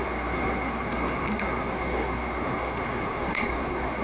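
A few light ticks and then a single sharp click about three and a half seconds in, over a faint steady hum. The clicks come from a hex driver and screws being worked on a stepper-motor mounting plate as its screws are loosened.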